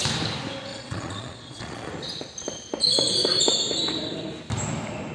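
Basketball bouncing on the gym court, with a quick run of bounces near the middle, amid short high squeaks and voices echoing in the hall.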